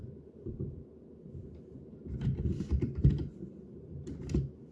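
Typing on a computer keyboard: irregular keystrokes in short runs, with a few quick bunches of keys.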